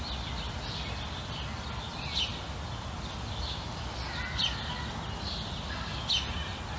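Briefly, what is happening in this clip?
Outdoor ambience: birds chirping and calling on and off over a steady low rumble.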